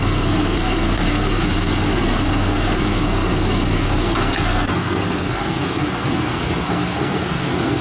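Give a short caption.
Large spatula scraping and knocking a few times against a big steel karahi as a mass of grated carrots is stirred, over a steady rumbling background noise.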